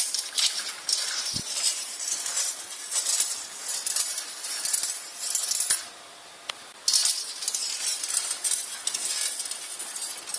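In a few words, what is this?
magnet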